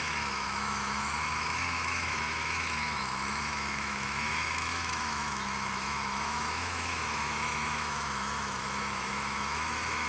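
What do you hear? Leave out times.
Honeybees buzzing around an opened hive as its frames are lifted out: a steady hum whose pitch wavers slightly.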